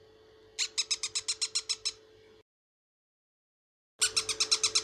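Newly hatched parrot chicks begging: quick runs of high peeps, about eight to ten a second, in two bursts with a stretch of dead silence between them, over a faint steady hum.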